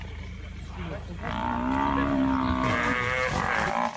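African (Cape) buffalo bellowing in distress while held down by lions. A long drawn-out call comes about a second in, followed by higher, wavering calls.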